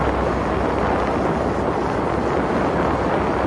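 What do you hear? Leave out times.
Wind rushing over the microphone of a moving scooter, with its small engine running underneath; a few louder gusts of wind buffeting come and go.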